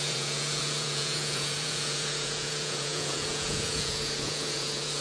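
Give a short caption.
Self-service car wash high-pressure washer running steadily: a constant pump hum under the hiss of the water jet.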